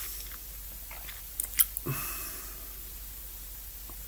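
Mostly quiet, with faint mouth clicks and lip smacks from a man, and one short low grunt about two seconds in.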